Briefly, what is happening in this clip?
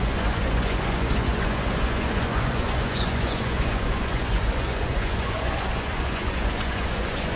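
Steady, quiet splashing of water from a stone plaza fountain, an even hiss with no distinct drops or voices.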